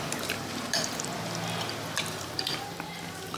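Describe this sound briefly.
Eating utensils clinking and scraping against a bowl as noodles are stirred and eaten: scattered clicks throughout.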